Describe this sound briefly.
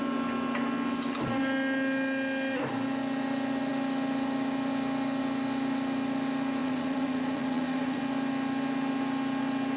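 Hydraulic pump of a 100-ton Accurpress press brake running with a steady hum while the ram cycles slowly. The tone changes several times, each change marked by a click, as the stroke changes speed and direction.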